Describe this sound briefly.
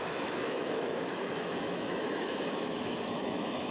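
F/A-18 Hornet jet engines running on the flight line.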